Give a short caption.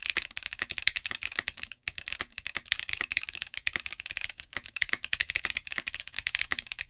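Fast, continuous typing on a Mode Sonnet mechanical keyboard (FR4 plate, top mount) with Gateron Golden Cap V2 switches.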